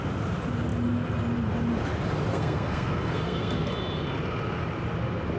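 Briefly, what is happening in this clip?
Steady rumble of road traffic and workshop background noise, with a few faint clicks from hand tools.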